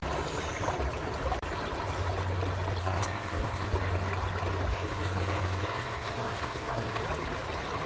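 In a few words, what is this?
stream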